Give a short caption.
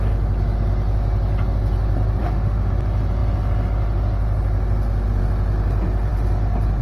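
Hitachi hydraulic excavator's diesel engine running steadily while the bucket works loose soil, with a few sharp clanks.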